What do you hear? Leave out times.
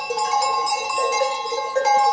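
Many bells on the necks of a flock of sheep and lambs ringing together without a break as the animals move, a dense jangle of overlapping tones. A few short high tones rise and fall over the bells now and then.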